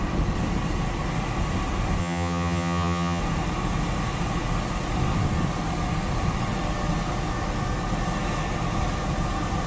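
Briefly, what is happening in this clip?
FS E412 electric locomotive pulling a freight train slowly away from a standstill.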